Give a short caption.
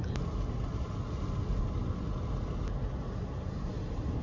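Steady low rumble of a car driving along a road, tyre and wind noise heard from inside the car.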